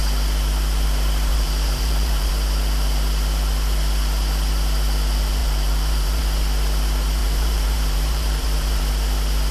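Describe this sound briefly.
Steady low hum under an even hiss, with no change and no separate events.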